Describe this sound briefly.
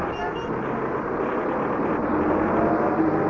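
Steady, dense rumbling noise, like distant traffic.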